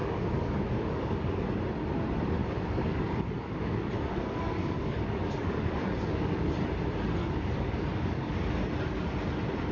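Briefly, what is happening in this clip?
Fully loaded freight train of covered wagons rolling past: a steady, loud rumble and clatter of wagon wheels on the rails.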